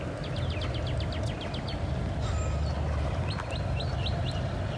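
Birds calling: a short fast trill at the start, then a run of about a dozen quick falling chirps, and a second shorter run of chirps near the end, over a steady low rumble.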